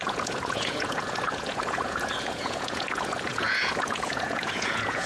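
Coconut oil being poured into a large pot of simmering fish curry, the curry bubbling with a fine, steady crackle. A brief louder hiss comes about three and a half seconds in.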